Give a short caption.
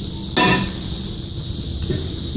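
Metal spoon knocking against a metal cooking pot while cooked rice is turned over.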